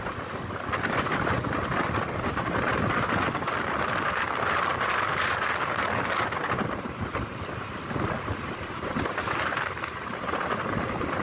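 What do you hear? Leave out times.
Wind buffeting the microphone of a riding motor scooter, gusting up and down, with the scooter's running and road noise underneath.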